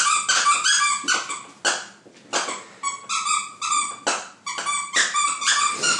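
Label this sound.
squeaky toy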